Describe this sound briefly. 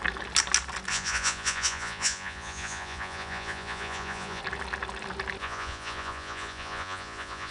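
A pot of kimchi stew boiling on the stove, a steady bubbling hiss.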